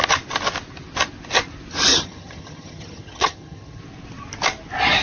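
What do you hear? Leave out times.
Hands handling soil and a clear container around a grape cutting, pushing and pressing the soil in: scattered sharp clicks and short scrapes and rustles.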